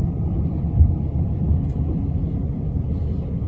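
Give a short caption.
Low, steady rumble of diesel switcher locomotives rolling past with a covered hopper car, heard through the glass from inside a car, with a few faint clicks and one short knock.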